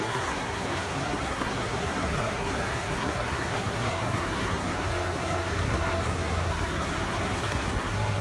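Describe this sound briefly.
Steady rush of a creek flowing over rocks.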